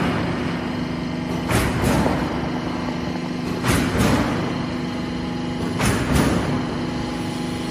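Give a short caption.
Silo corrugated sheet roll forming machine running: a steady motor hum.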